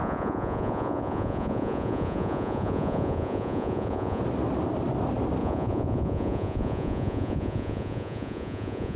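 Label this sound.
thunder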